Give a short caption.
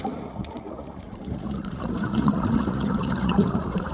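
Scuba diver breathing through a regulator underwater.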